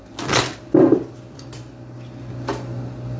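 Tarot cards being shuffled and handled: a few short sharp snaps, the loudest right at the start and two more about half a second in, over a steady faint low hum.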